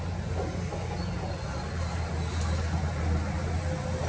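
Diesel engines of Komatsu PC210 hydraulic crawler excavators running steadily under load while digging wet clay, a low drone with a light click about two seconds in and a short scrape near the end.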